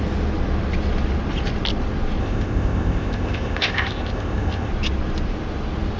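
A car's engine and tyres heard from inside the cabin while driving slowly: a steady low rumble, with a few light clicks about one and a half and three and a half seconds in.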